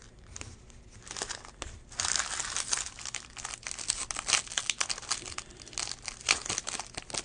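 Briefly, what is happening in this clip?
Foil trading-card pack wrappers being torn open and crinkled by hand, in irregular spells of sharp crackling with a few brief quieter pauses.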